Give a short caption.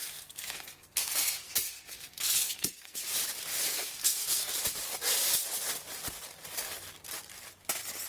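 Sheet of aluminium foil crinkling in irregular crackles as it is folded and pressed around a piece of meat.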